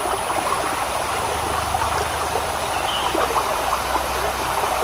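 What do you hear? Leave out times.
Small forest stream running steadily, with a thin, steady high-pitched insect drone over it.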